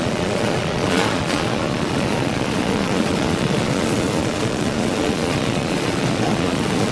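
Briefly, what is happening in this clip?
Industrial machinery running.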